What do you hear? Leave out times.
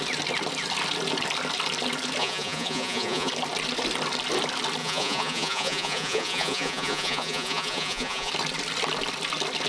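A steady stream of running water pouring into a full plastic basin, splashing continuously.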